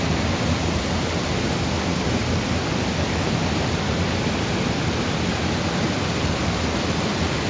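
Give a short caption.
Steady, loud rush of a waterfall and fast-flowing stream water, unchanging throughout.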